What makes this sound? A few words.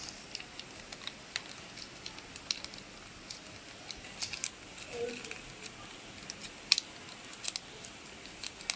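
sachet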